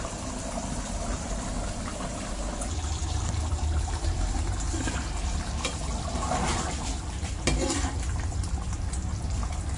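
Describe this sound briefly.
Pork for dinuguan simmering in liquid in a nonstick wok, bubbling steadily, with a spatula stirring and knocking against the pan a few times.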